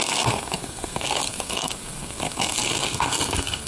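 Clear plastic bags holding the accessory cables crinkling as they are handled, in irregular bursts, loudest just after the start.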